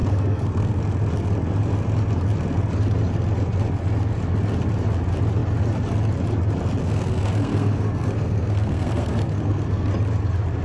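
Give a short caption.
Engine of a small farm vehicle running steadily while it drives over grass and a dirt track, a constant low hum under a spread of rumble and rattle.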